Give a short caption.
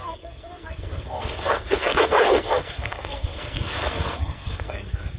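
Distant shouting voices across an open soccer field, with wind rumbling on the microphone.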